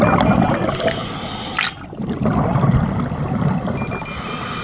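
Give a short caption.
Scuba diver breathing through a regulator underwater.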